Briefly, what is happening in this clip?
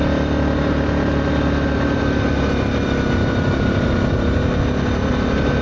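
ATV engine running steadily at road speed.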